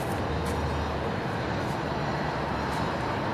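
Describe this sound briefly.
Steady low rumble of outdoor background noise, like distant traffic, with a few faint ticks.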